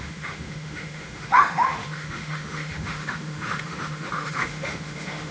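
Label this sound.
dog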